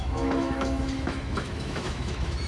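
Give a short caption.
Passenger coaches rolling slowly past, wheels clicking over the rail joints, while a locomotive horn ahead sounds four blasts, long, long, short, long: the standard warning for a road grade crossing.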